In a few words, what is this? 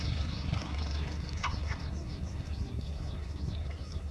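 engine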